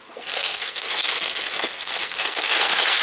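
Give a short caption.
A few faint clicks.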